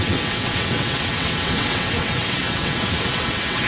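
Ignition coil tester powered by a car battery, firing an NGK Iridium spark plug: the spark jumps the gap over and over, making a steady electrical buzz. The buzz grows louder right at the end.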